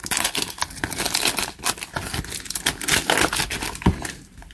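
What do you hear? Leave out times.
Clear plastic shrink wrap crinkling and tearing as it is pulled off a cardboard trading-card box, in irregular crackles.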